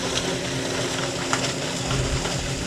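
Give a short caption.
A machine running with a steady low hum, with faint clicks and scrapes of work on the table over it.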